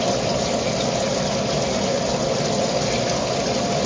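Kitchen faucet's spray head running steadily, water pouring over a block of ice and splashing into a stainless steel sink.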